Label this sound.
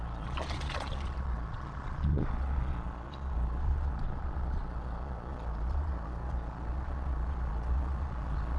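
fish splash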